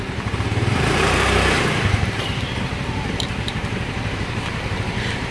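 Motor scooter engine running at idle, a steady low hum that swells briefly about half a second in.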